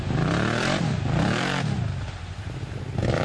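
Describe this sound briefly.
Quad bike (ATV) engine revving up and down over and over as it is driven through deep mud.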